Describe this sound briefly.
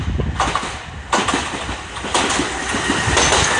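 Limited express trains running past.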